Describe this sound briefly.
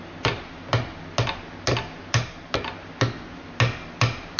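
Small hammer tapping the cast-iron end housing of a tractor DC generator held in a vise, knocking it loose from the case. A few spaced taps come first.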